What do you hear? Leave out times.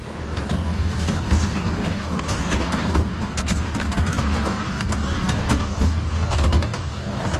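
Miniature railway train running along the track, heard from on board: a steady low rumble of wheels on rails with frequent irregular clicks and clacks.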